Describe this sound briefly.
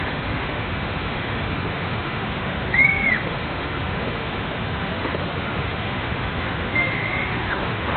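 Gulls calling now and then over a steady hiss.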